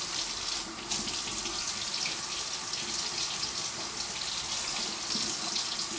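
Kitchen tap running steadily into a stainless steel sink while strawberries are rinsed under the stream.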